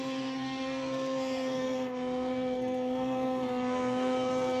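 Snowmobile engine held at steady high revs as the sled skims across open river water, one unchanging note that grows slowly louder as it comes closer.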